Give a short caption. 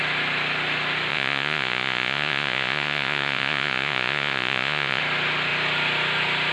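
KD 500 WG portable mini rice mill running steadily while milling paddy: a constant low machine hum with a dense, even rushing noise of grain passing through the huller and polisher.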